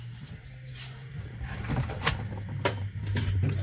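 A metal dash speaker grille being handled and fitted against a car's steel dashboard: scattered clicks and light taps, more frequent and louder in the second half, over a steady low hum.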